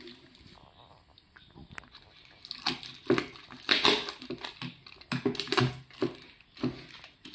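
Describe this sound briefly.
Scissors snipping through the plastic tape seal on a takeaway drink cup, with crinkling and rustling of the packaging in irregular bursts.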